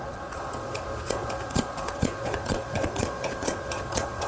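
Hair-cutting scissors snipping close to the microphone: faint, crisp snips, sparse at first, then a steady run of about four a second.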